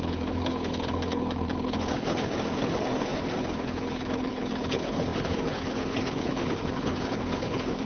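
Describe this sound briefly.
Outboard motor running at a steady speed while the boat's hull breaks through thin skim ice on a lake, with a continuous crackling hiss of ice plates breaking and scraping along the hull.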